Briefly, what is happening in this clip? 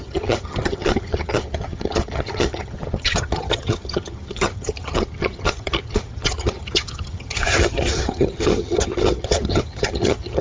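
Close-miked eating: rapid crunchy bites and chewing of crisp food, dense with irregular small clicks, broken a few times by longer noisy mouth sounds.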